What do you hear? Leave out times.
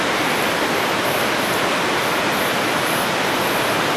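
Night forest ambience: a steady rushing hiss, with insects chirping in a high, even pulse.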